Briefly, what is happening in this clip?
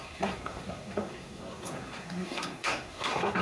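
Kitchen clatter: pots and utensils knocking and scraping on a gas stove and countertop, and a wooden spoon stirring in a metal saucepan.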